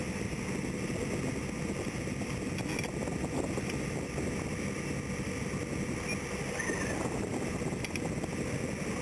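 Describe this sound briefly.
Steady wind buffeting the microphone and water rushing past the hull of a Hanse 54 sailing yacht under way, with a faint steady hum underneath.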